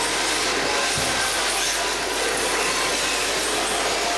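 Rear-wheel-drive RC drift cars running and sliding on a polished indoor track: a steady mechanical whirr and tyre noise over the hall's din, with a low thump about half a second in.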